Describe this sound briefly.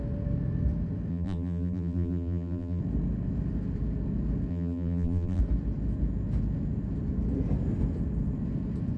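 V/Line VLocity diesel railcar running, heard from the driver's cab as a steady low rumble.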